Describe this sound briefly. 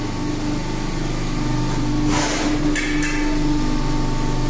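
Hidroteknik HTME 100 injection die-casting machine running with a steady hum.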